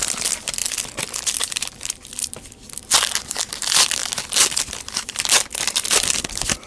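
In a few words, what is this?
foil wrapper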